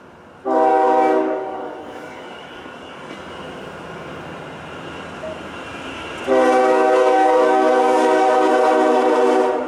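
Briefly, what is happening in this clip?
Diesel freight locomotive's air horn sounding a short blast.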